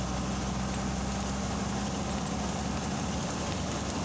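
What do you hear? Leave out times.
Motor vehicle engine running with a steady low hum, under a constant rush of wind and road noise.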